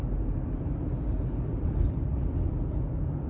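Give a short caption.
Steady low road and engine noise heard from inside a moving car's cabin.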